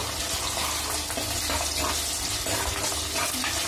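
Sliced garlic, green chillies and curry leaves sizzling steadily in hot oil in an earthenware pot, with a few light scrapes of a steel spoon stirring them.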